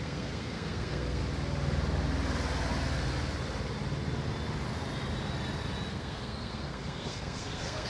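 Street traffic: a steady low rumble of passing vehicles, swelling about two seconds in as one goes by close.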